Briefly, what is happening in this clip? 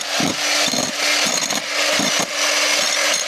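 Corded electric jackhammer running, with a steady motor hum and irregular knocks as its chisel bit hammers on a plastic children's drawing board.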